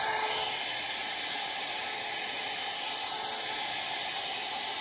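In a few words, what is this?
hair dryer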